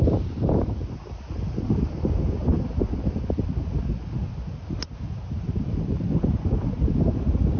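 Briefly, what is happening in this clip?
Wind buffeting the microphone in uneven gusts, a low rumble that swells and fades.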